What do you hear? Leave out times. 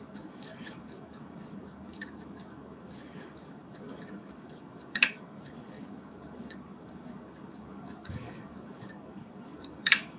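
Small metal and plastic parts of a T-800 Terminator model kit being handled and fitted together by hand.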